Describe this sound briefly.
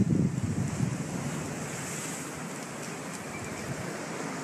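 Steady rushing noise of wind and sea surf.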